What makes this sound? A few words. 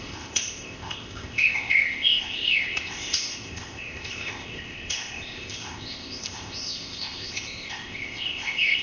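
bird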